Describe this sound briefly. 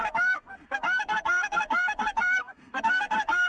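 A big flock of small geese (lesser Canada geese, cackling geese and snow geese) calling overhead.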